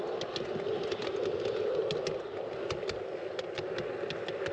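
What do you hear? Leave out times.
G scale model train running along garden railway track: a steady hum from the locomotive's motor and gearing.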